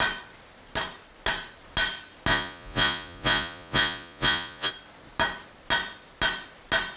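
Hand hammer striking a red-hot steel bar on an anvil, drawing it out into a taper. The blows come in a steady rhythm of about two a second, each with a short metallic ring.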